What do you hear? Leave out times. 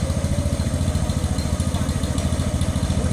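A small canal boat's motor running steadily, growing louder as the boat approaches and passes close by.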